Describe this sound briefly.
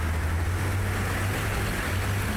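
Diesel engines of a convoy of large farm tractors running in slow street traffic: a steady, heavy low drone.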